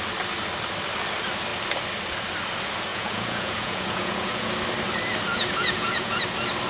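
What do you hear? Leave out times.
Steady outdoor background noise.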